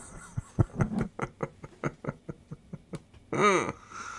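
A run of small, quick clicks, about five a second and unevenly spaced, then a short voice sound whose pitch rises and falls, about three and a half seconds in.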